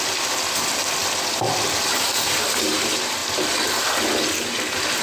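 Chicken and potato pieces sizzling in ghee in a pot while being stirred and fried with a ladle. There is one sharp clink of the ladle against the pot a little under one and a half seconds in, with softer scrapes around it.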